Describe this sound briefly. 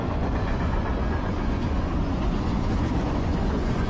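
Freight cars loaded with trash containers rolling past close by: a loud, steady noise of steel wheels running on the rails.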